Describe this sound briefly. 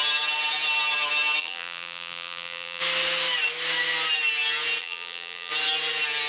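Skil angle grinder with a twisted-knot wire cup brush running against a painted steel truck grille piece, the wire scrubbing off paint and rust ahead of primer.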